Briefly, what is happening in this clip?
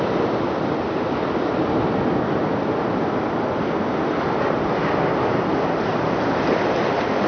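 Ocean surf: waves washing in slow swells.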